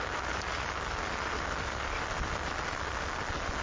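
Steady, even patter of water, like light rain falling on shallow water and grass, with faint scattered ticks.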